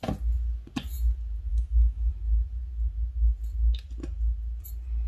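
Makeup cases and caps being handled: a series of sharp plastic clicks and taps, about six in all, over a low, uneven rumble of handling noise.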